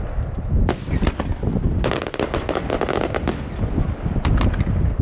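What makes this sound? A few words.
fireworks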